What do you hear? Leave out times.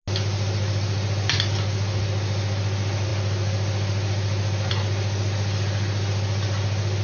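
Chicken breast fillets frying in oil in a grill pan: a steady sizzle over a strong, steady low hum, with a few faint clicks of the metal turner against the pan.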